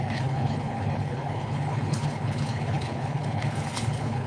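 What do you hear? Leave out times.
Steady low machine hum, like a running motor, holding level throughout. Scattered light clicks and taps from hands handling food and wrappers on the counter.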